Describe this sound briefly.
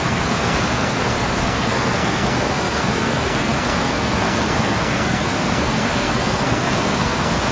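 Steady rushing of river white water, an even hiss-like noise that does not change.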